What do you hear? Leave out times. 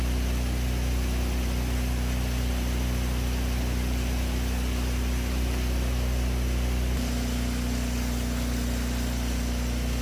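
Motorboat engine running at a steady speed, a constant low drone.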